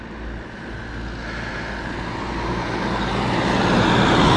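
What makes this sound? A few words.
car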